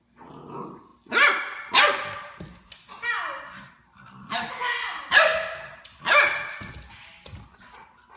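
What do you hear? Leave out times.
A puppy's high-pitched play barks and yips, coming in several quick runs of rapid barks with quieter gaps between.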